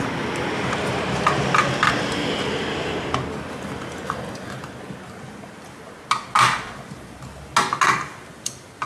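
Hand screwdriver tightening the screws in a graphics card's metal backplate: scattered sharp clicks and taps of the driver on the screws and plate, coming in small clusters, more of them in the second half.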